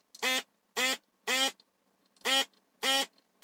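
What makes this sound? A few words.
desoldering gun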